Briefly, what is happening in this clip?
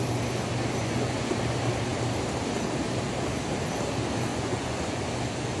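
Standard gauge Dorfan toy steam locomotive and freight cars rolling past on metal track: a steady rumble of wheels on rails with a low electric motor hum.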